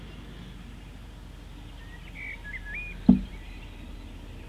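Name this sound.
birds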